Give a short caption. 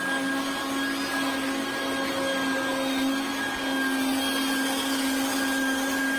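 Vacuum cleaner running steadily, a constant motor hum and whine over a rush of air, its hose nozzle worked through alpaca fleece to pull out grit before shearing.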